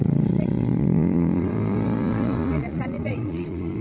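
A motor vehicle engine running close by, its pitch climbing over the first couple of seconds as it revs, holding, then easing off about three seconds in. Voices are faintly heard over it.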